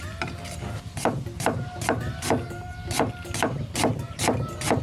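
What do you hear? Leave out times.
Chinese cleaver cutting scallion and slicing ginger on a thick wooden chopping block.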